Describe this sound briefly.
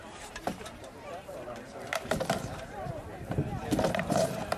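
Rattan swords striking shields and armour in SCA armoured combat: sharp thwacks and clatters coming in several irregular flurries, with spectators' voices in between.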